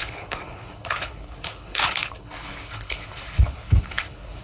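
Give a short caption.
Sennheiser HD 400S headphones and their cable being handled: scattered light plastic clicks as the plug and earcups are worked.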